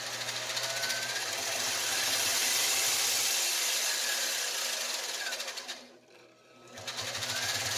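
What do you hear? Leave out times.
Small benchtop metal lathe spinning up and running steadily, turning a stepper motor that works as a generator to light an LED lamp.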